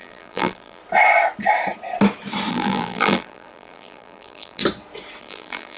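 Cardboard box being handled and its top flaps opened by hand: scattered knocks and scraping of cardboard, the loudest knock about two seconds in.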